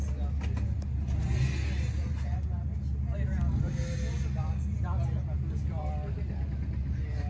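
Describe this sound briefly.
A steady low rumble with faint voices talking over it.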